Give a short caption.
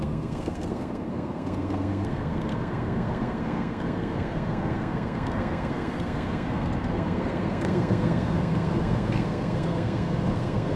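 Engine and road noise heard from inside a moving vehicle, steady throughout.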